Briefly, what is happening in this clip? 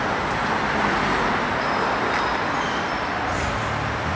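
Road traffic noise.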